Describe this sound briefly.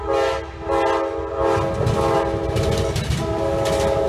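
Amtrak diesel locomotive's multi-tone air horn played in a horn show: several blasts of uneven length with short breaks. The last long blast drops in pitch as the locomotive passes close by. Under it, the rumble of the approaching train's engines and wheels grows louder.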